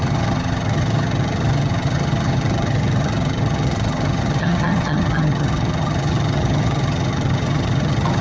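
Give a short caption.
Cine film projector running with a steady mechanical hum.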